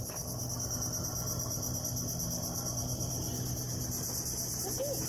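Steady high-pitched insect chorus, a continuous rapid trill.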